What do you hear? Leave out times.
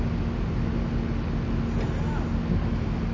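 A heavy vehicle engine idling steadily, a constant low drone with an even hum.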